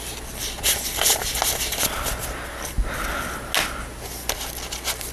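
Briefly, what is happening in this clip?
Paper banknotes rustling and flicking as they are handled and counted by hand, with scattered soft clicks and one sharper click late on.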